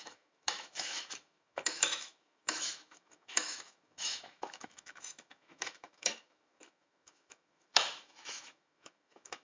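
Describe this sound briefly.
Metal spoon and fork scraping and clinking against a plate while eating, in quick strokes that come in clusters with short pauses between.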